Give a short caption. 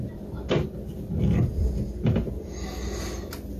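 Plastic screw cap being twisted onto a glass hot sauce bottle to seal it: a run of small clicks and knocks.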